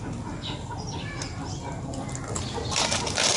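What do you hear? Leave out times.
A puppy eating from a metal bowl.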